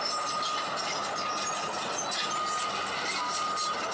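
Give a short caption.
Komatsu PC220 excavator travelling on its steel crawler tracks over gravel: the diesel engine running under a steady clatter of track links.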